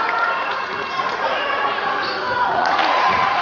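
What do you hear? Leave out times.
Live basketball game sound in a gymnasium: many overlapping voices from players and crowd, with a basketball bouncing on the hardwood floor.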